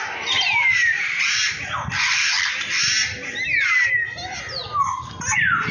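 Birds calling from an aviary: a busy mix of harsh squawks and short falling whistles, several calls every second.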